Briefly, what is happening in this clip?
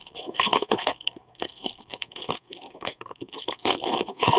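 A trading-card pack being torn open by hand, its wrapper tearing and crinkling in a quick run of crackles.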